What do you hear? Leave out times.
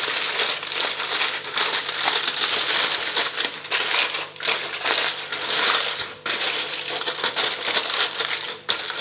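Aluminium foil crinkling and crumpling as a sheet is handled and pressed down over the rim of a cooking pot.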